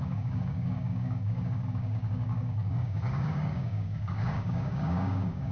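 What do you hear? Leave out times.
Fox-body Mustang's engine running at a low, loud idle as the car creeps into the garage, its low note wavering up and down in pitch.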